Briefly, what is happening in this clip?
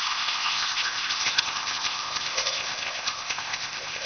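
An egg frying in hot oil in a non-stick pan.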